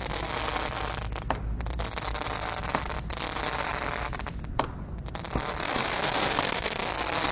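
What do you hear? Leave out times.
A 19-shot crackling roman candle cake firing.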